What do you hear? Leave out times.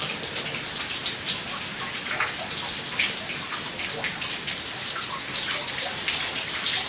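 Thin jet of water from a Suzuki 2.5 hp outboard's telltale outlet spattering down, a steady patter of drips and splashes like light rain.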